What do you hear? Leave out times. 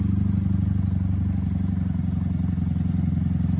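Honda Magna VF750C's V4 engine, its note rising and falling under wind rush as the motorcycle slows through a bend.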